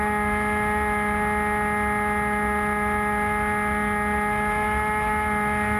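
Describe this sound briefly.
Electric brushless motor and pusher propeller of a HobbyKing Bixler model plane, heard from a camera on board, running with a steady whine that holds one pitch throughout, over a low rush of air.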